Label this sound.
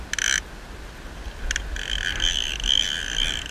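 fishing reel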